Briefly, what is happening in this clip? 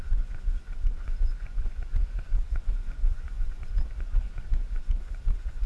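Wind buffeting the microphone of a camera carried by a runner, a steady low rumble.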